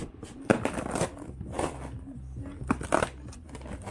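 A cardboard parcel being pried and torn open by hand: tape and cardboard ripping and scraping in several short, irregular bursts.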